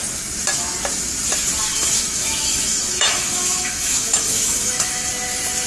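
Black plastic spoon stirring and scooping diced red bell pepper on a ceramic plate, with several short clacks of spoon on plate; the sharpest comes about three seconds in. A steady high hiss runs underneath.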